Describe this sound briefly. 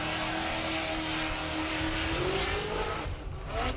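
Formula Offroad unlimited-class hill-climb buggy's engine revving hard in repeated surges, the revs swinging up and down.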